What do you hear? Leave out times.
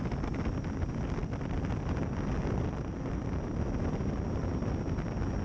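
Wind rushing over a camera on the nose of an E-flite Valiant 1.3m electric RC plane in flight.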